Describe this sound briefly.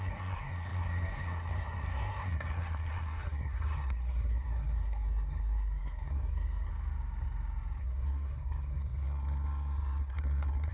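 Honda Rancher ATV's single-cylinder four-stroke engine running as the quad rides a rough dirt trail, with a heavy low rumble throughout.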